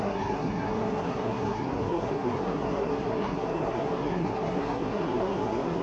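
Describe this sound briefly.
Ankara Metro M4 train running between stations, heard from inside the car: a loud, steady rumble of wheels and running noise.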